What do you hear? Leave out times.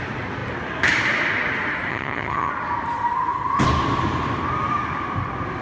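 Ice hockey rink noise with a steady wash of skating and spectators.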